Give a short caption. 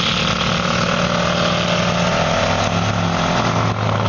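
Belly-tank lakester race car's engine idling steadily.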